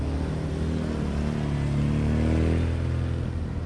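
Classic Mini driving past, its small four-cylinder engine running at a steady pitch. It grows louder as the car comes close, is loudest about two and a half seconds in, and eases off as it moves away.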